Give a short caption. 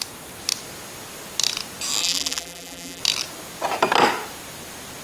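Hands handling craft-foam petals being wrapped onto a pencil at close range: short scratchy rustles and small clicks in several bouts.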